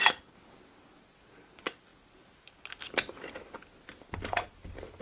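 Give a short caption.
Small metal parts clinking and clicking as a machined aluminium engine cover is fitted and its small screws are driven in with a hex key.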